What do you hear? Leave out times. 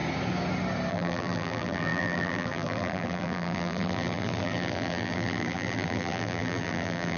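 Heavy log truck's diesel engine working as it pulls a loaded log trailer along a muddy track, the engine note rising and falling, with wavering high-pitched metallic squeals from the rig.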